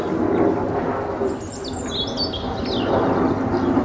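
Asian small-clawed otters chirping, with a run of high, quick chirps about halfway through over a steady lower background din.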